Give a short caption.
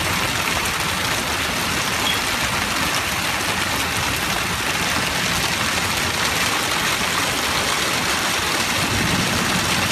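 Steady rain falling, an even hiss.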